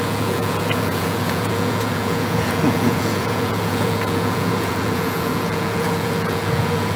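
Steady cabin drone of a Boeing 787-8 taxiing before takeoff, heard inside the cabin: a low hum with several steady tones.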